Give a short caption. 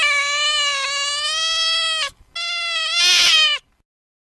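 Domestic cat caterwauling in a fight: about ten long, drawn-out yowls, each wavering up and down in pitch, separated by short silent gaps. Two of the yowls carry a brief harsh crackle.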